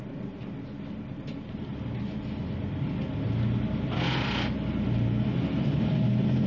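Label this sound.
bus engine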